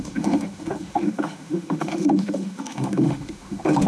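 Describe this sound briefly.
Water slapping and sloshing against the hull and outrigger of a small outrigger canoe, in uneven surges with scattered small knocks.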